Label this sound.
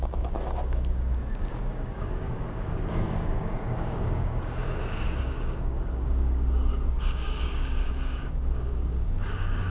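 breathing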